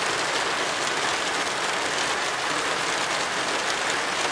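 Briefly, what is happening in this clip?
Heavy rain falling steadily, a dense, even hiss of rain with no breaks.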